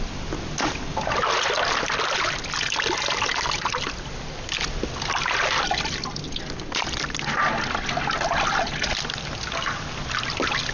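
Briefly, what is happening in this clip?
Chunks of raw stingray meat being washed by hand in a pot of water: water sloshing, splashing and dripping as the pieces are stirred and lifted out onto a metal plate, with irregular small splashes and clicks.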